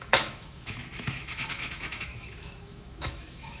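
Small handling sounds of a liquid concealer and its wand applicator: a sharp click about a third of a second in, a soft scratchy crackle for a second or so, and a second, fainter click near the end.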